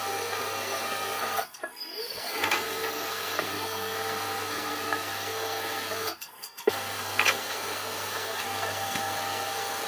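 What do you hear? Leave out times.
Electric motor and gearbox of a cold-forging scroll-bending machine running steadily with a low hum and a few steady whining tones, winding a twisted steel bar into a scroll. The sound drops out briefly several times.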